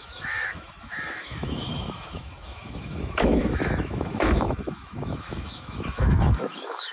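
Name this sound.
crow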